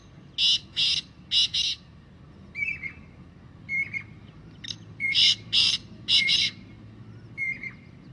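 Black francolin (kala teetar) calling: two phrases of about five loud, grating notes, one about half a second in and one about halfway through, with softer single notes between them and a third phrase starting at the very end.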